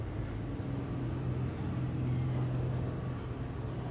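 A steady low mechanical hum, a little stronger in the middle.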